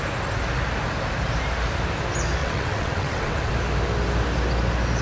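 Steady background ambience, a low rumble under a faint hiss, with one brief faint high bird chirp a little over two seconds in.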